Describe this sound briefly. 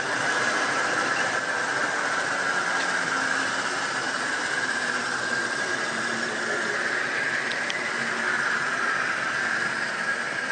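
Tri-ang model trains running on the track: a steady high whine from the locomotive motor and wheels that drifts slightly in pitch, over a light running rumble.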